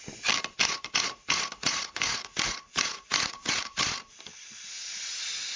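Chicago Pneumatic air impact wrench hammering in quick pulses, about four a second, on the nut of a makeshift ball joint puller, working the old ball joint out of the ATV's front knuckle. Near the end the hammering stops and a hiss grows louder.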